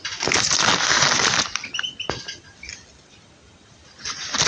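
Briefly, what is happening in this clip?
Clear plastic bags crinkling and rustling as they are handled, in two spells.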